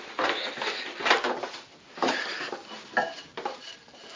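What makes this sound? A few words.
clatter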